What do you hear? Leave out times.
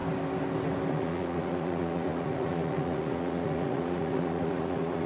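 Drivetrain and road noise of a NABI 40-LFW bus with a Cummins ISL-G natural-gas engine and Allison B400R automatic transmission, heard from inside the cabin: a steady multi-tone drone at an even speed over tyre noise.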